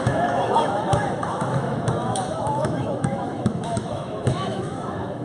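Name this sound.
basketball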